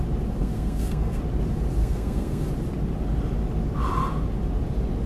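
Steady low rumble of room noise, with faint fabric rustles as a T-shirt is pulled off over the head early on, then one short puffed breath out about three and a half seconds in.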